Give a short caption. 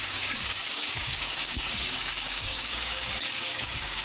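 Shallots, garlic, green chillies and sliced tomato sizzling in hot oil in a metal wok while being stirred with a slotted metal spoon.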